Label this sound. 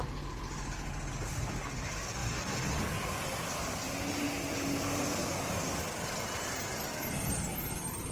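garbage truck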